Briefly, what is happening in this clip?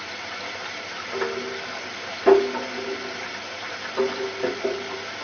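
Hotpoint Ultima WT960 front-loading washing machine on its final rinse with an empty drum: water sloshing and splashing as the drum turns, over a steady hiss, with occasional knocks.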